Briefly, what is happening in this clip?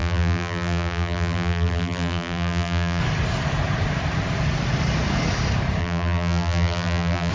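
Steady low engine rumble, unchanging in loudness, with a faint steady tone coming and going.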